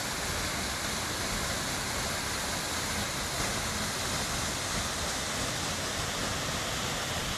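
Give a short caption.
Waterfall pouring over a rock ledge: a steady rush of falling water.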